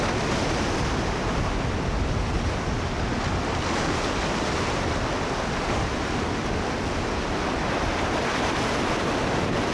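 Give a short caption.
Ocean surf and wind buffeting the microphone.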